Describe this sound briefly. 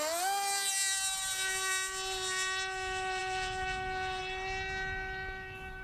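Radio-controlled pylon racing plane at full throttle: a loud, high-pitched whine with many overtones.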